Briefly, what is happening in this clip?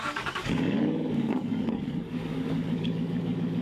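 Aston Martin V8 Vantage AMR's 4.7-litre V8 with secondary catalyst replacement (de-cat) pipes.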